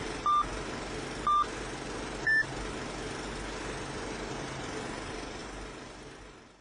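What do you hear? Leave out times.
Film-leader countdown beeps.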